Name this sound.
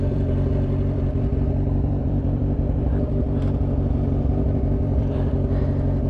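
motorcycle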